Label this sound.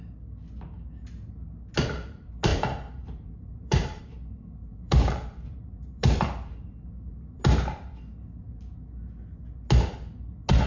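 light fixture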